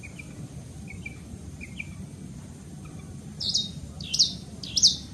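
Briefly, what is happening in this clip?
Long-tailed shrike singing in high, sharp notes. It opens with a fast run.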